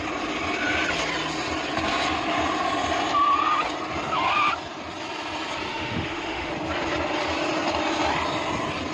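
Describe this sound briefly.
Coin-operated car-wash vacuum running steadily as its nozzle sucks dirt from the car's floor carpet and footwell corners.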